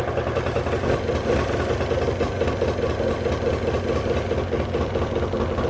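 A 40 hp Evinrude two-stroke outboard motor running steadily right after starting, out of the water on flushing muffs.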